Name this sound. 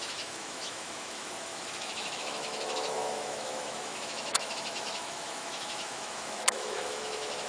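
insects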